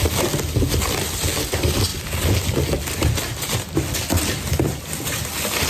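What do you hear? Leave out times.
Plastic stretch wrap crinkling and tearing as it is pulled by hand off a large cardboard box, a dense, continuous crackle.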